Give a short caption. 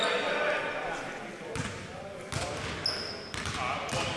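Basketball game in a gym: players' voices calling out over the ball bouncing on the court floor, echoing in the large hall.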